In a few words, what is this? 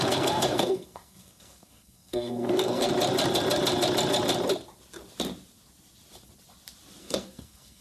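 sewing machine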